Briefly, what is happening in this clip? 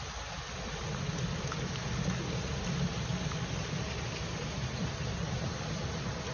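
Splash pad ground fountain jets spraying water onto wet pavement.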